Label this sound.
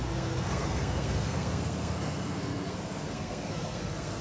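diesel engine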